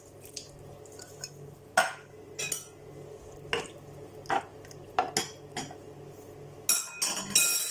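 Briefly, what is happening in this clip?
Cookware being handled on a hob: a run of irregular taps, clinks and knocks of a can, a glass bowl, pans and spoons.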